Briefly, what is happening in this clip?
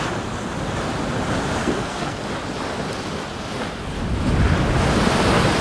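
Wind and sea rushing past a sailing yacht under way, with wind buffeting the microphone.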